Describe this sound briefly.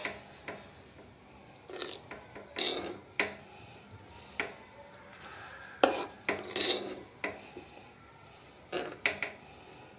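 A steel ladle clinking and scraping against the pot and serving bowl in short bursts as thick curry is scooped and served.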